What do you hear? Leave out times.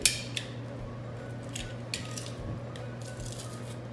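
Metal garlic press and a small steel bowl clicking and knocking now and then as garlic cloves are squeezed through the press, a handful of sharp clicks over a steady low hum.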